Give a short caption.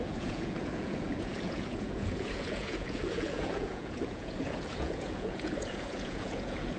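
Small sea waves washing and sloshing among concrete breakwater blocks, with some wind on the microphone.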